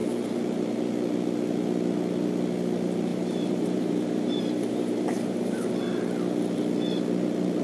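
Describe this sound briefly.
Steady low hum made of several tones.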